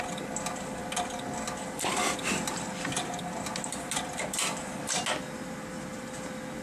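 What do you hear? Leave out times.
Push buttons and switching mechanism of a Studer C37 tube reel-to-reel tape recorder being pressed.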